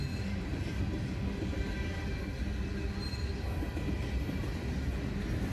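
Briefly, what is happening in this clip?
Freight cars of a long, slow-moving freight train rolling past close by: a steady rumble of steel wheels on rail, with scattered clicks as wheels cross rail joints and brief faint high wheel squeals.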